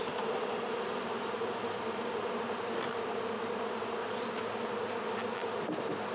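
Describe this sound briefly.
Many honeybees flying around an open hive, buzzing in a steady drone.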